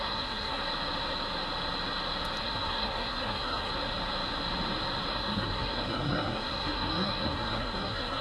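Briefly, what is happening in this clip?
Jet engines of a twin-engine airliner landing and rolling out, a steady high whine over a low rumble with a few small swells.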